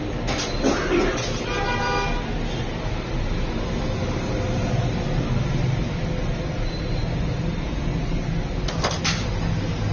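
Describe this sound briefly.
Bakery machinery running with a steady hum, with scattered clicks and knocks.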